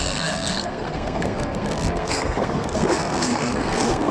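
Steady rush of river water with wind noise on the microphone, and scattered light ticks.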